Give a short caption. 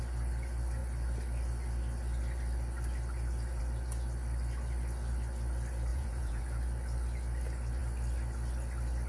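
A steady low hum, with a handful of faint, sharp metallic ticks as a lock pick works the pins of a Carbine padlock held under tension.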